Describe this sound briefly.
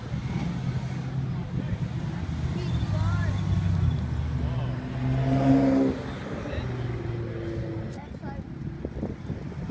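A series of sports cars accelerating hard past one after another, each engine revving up in rising sweeps of pitch and falling away.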